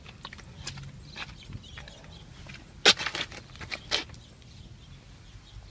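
A few scattered light knocks and clicks, with a sharper knock about two and a half seconds in, from a person moving about in a minivan's cabin while holding the camera.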